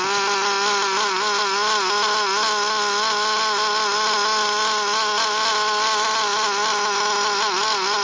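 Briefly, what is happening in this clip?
Small two-stroke nitro RC car engine running steadily at full throttle on a very rich break-in mixture: a continuous whine whose pitch wavers slightly as the main needle is adjusted.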